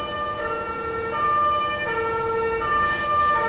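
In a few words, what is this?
ambulance siren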